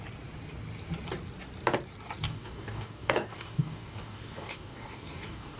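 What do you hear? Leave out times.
A person biting and chewing cheese pizza, with irregular wet mouth smacks and clicks throughout.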